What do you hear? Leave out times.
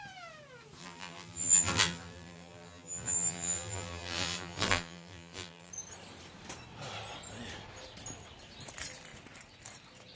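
Outdoor pre-dawn ambience.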